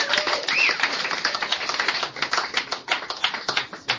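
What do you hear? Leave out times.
Audience applauding with whoops and whistles.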